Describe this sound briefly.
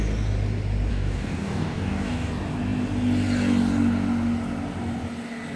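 Road traffic: engines of passing motor vehicles running, swelling and fading as they go by.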